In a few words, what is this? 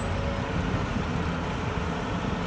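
heavy machinery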